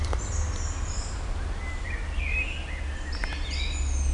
bergisch gladbach, sand, gang durch waldlaub
soundmap: bergisch gladbach/ nrw
kleines waldstück in sand, tiefes laub und lehmboden, dichtes laubblätterdach, zahlreiche vogelstimmen im blattdachecho, nachmittags
project: social ambiences/ listen to the people - in & outdoor nearfield recordings
sand, kleines waldstück